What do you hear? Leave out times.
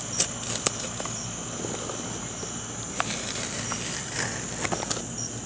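Crickets chirping steadily in a continuous high tone, with a few sharp clicks and small knocks as the catfish's skin is cut and pulled off with pliers.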